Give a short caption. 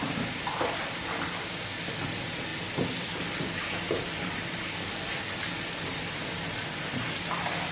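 Kitchen faucet running into a sink while a glass pot lid and a metal wire rack are rinsed under it, with scattered clinks and knocks as the pieces are handled.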